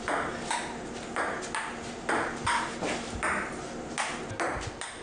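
Table tennis rally: the celluloid-type plastic ball clicking alternately off the rubber paddles and the table, about two crisp hits a second at an even pace.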